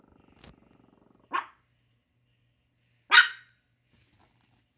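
Chihuahua growling low, then barking twice, sharp single barks about two seconds apart, the second louder.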